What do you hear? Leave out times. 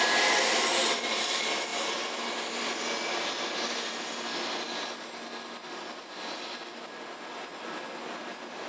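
700-series Rail Star shinkansen pulling out of the platform, its running noise carrying a steady whine.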